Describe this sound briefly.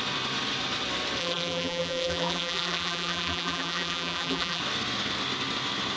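MTD 4.75 HP single-stage snowblower engine running steadily.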